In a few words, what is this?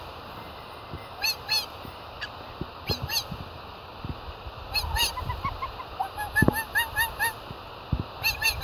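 Muscovy duck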